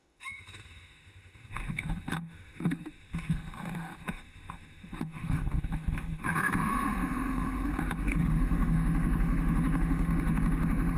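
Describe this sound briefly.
A few knocks and handling noises.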